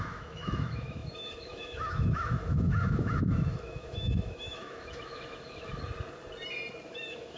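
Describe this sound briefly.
Common ravens calling in a long series of short, repeated calls.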